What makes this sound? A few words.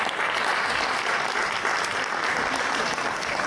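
applause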